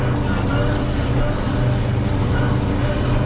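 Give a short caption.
Valtra N 121 tractor's diesel engine running steadily at working revs under the load of the Claas Corto 290 FN front mower, heard from inside the cab.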